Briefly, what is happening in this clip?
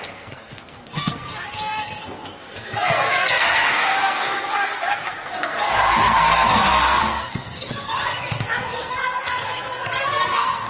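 Live court sound of an indoor netball match: players' shouted calls and trainers squeaking on the wooden court floor.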